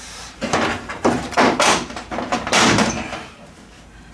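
Large plastic back cover of a 65-inch Sony LED TV being lifted off and handled: several separate knocks and rattles of stiff plastic against the metal chassis.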